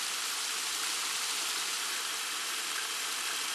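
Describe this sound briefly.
A steady, even rushing hiss with no breaks or changes, carried mostly in the upper range.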